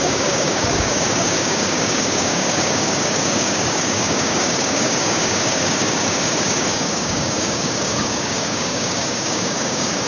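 Fast-flowing muddy floodwater rushing steadily through a plantation, a continuous even wash of water noise.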